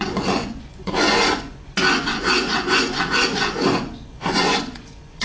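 Metal utensil scraping around the inside of a saucepan as thick glaze is stirred, in several separate bursts of strokes with short pauses between them.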